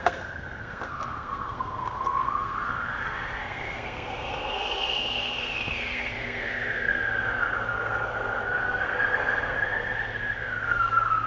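An emergency-vehicle siren on a slow wail, a single tone sliding down, then up and down again over several seconds, above a low steady city hum. A couple of sharp clicks sound right at the start.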